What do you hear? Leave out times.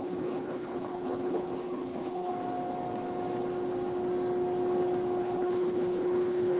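Gantry crane machinery running steadily as it hoists a yacht in slings.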